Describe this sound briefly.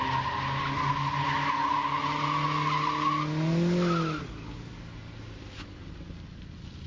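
A car drifting: its tyres squeal in one long, wavering screech over the engine held at high revs, its pitch rising and falling.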